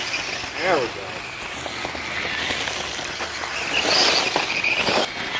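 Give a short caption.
Losi Promoto MX RC motorcycle's electric motor whining and its tyres scrabbling on loose gravel, rising and falling in surges as the throttle is worked.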